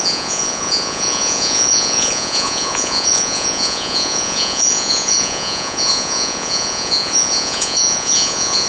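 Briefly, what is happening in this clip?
Rainforest ambience: a steady, high-pitched chorus of rapid, evenly repeated chirps that never lets up, with faint scattered calls lower down.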